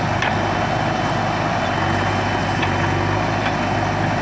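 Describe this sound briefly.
JCB 3DX backhoe loader's diesel engine running steadily while the backhoe works the soil. Short knocks come now and then.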